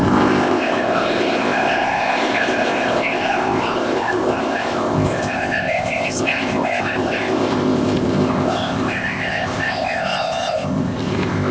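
Several modified dirt-track race cars' engines revving together off the start, each one's pitch rising and falling in overlapping sweeps as they accelerate across the track.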